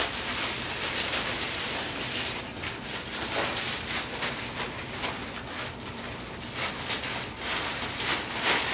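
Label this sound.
paper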